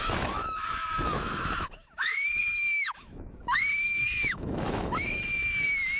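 Riders screaming on a SlingShot catapult ride: a held scream near the start, then three long high-pitched screams of about a second each. A steady low rushing rumble of wind on the microphone runs underneath.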